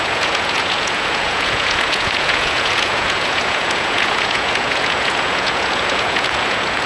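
Steady hiss from a trail camera's own microphone, with a faint steady high whine and many faint scattered ticks.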